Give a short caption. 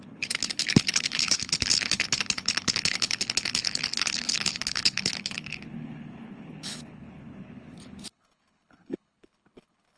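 Tamiya TS-32 Haze Grey aerosol spray can being shaken hard.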